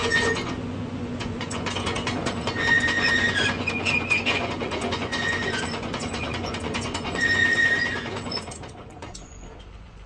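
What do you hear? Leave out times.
Caterpillar 320L excavator's diesel engine running.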